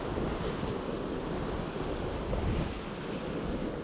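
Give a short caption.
Sea waves washing onto the shore, with wind buffeting the microphone: a steady rush of noise without a break.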